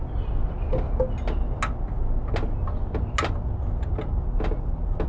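Irregular light clicks and taps of metal parts being handled as a thermostat housing with a heater bypass blockoff is fitted by hand onto an LS engine's water pump, over a steady low rumble.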